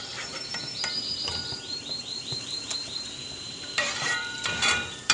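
Chickens calling: a quick run of high chirps, then a longer call about three and a half seconds in, with a few light clicks near the end.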